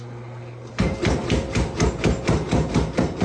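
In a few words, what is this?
power hammer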